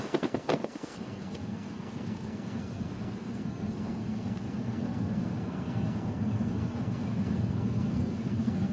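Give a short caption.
Blizzard wind buffeting the microphone in hard, gusty blasts.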